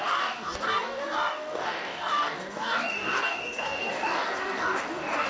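Dense crowd of women protesters shouting and cheering, many high voices overlapping. A high steady note sounds twice in the second half, about a second each time.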